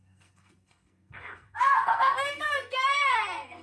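A child's loud, high-pitched, wordless voice that comes in about two seconds in and slides down in pitch at its end, after a near-quiet first second.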